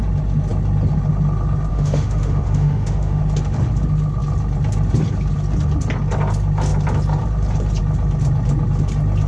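Boat engine idling steadily, with scattered light clicks and knocks over it.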